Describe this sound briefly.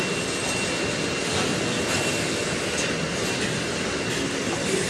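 Diesel-hauled freight train passing close by.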